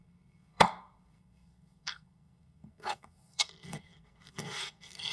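A sharp tap about a second in, then a run of short, irregular rustling and brushing noises from hands moving close to the phone's microphone.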